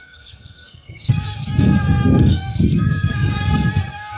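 Wind gusting on the microphone, starting after about a second of near silence, with the faint steady whine of a small foam RC plane's battery-powered propeller motor overhead and a few bird chirps.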